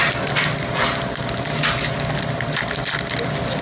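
Foil wrapper of a 2016 Bowman baseball card pack crinkling and tearing as it is ripped open by hand, with a burst of sharp crackles just after the start and more through the rest.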